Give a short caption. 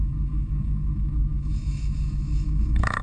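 A fishing boat's engine running steadily under wind and water noise.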